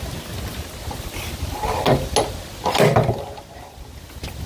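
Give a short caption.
Electric stud-welder dent puller's pulling tool being hooked onto welded studs and worked against a thick steel panel. Irregular metal clicks and clanks, with dense runs of quick clicks, some ringing briefly.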